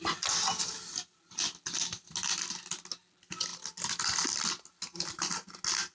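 Plastic LEGO pieces of a toy mech clicking and rattling as fingers handle it, in short irregular bursts.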